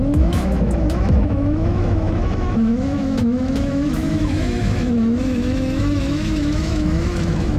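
Drift car engine held high in the revs, its pitch wavering up and down as the throttle is worked, with tyre squeal building in the middle.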